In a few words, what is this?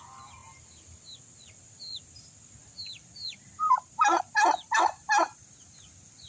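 turkey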